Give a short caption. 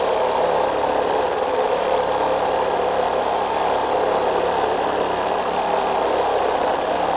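Metabo HPT CR18DAQ4 18-volt cordless one-handed reciprocating saw with a half-inch stroke, running steadily as a beefier blade saws through a wooden board.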